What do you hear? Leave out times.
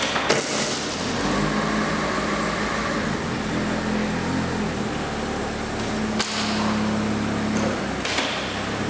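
Timber-framed plywood box knocking and creaking under strain: several sharp knocks spread out, with two longer drawn-out creaks and a low steady rumble.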